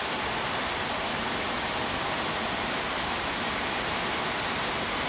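Heavy tropical rain pouring down in a steady, even rush.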